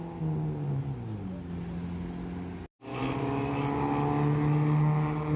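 Vehicle engine held at high revs on a road. The pitch steps down and sags about a second in, then it cuts out abruptly for a moment. After that a steady engine drone at high revs comes back, louder.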